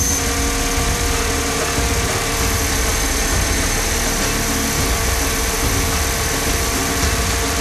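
Radio-controlled 500-size UH-60 Black Hawk scale helicopter in flight, heard from on board: a steady whine of its motor and rotors over a low rumble.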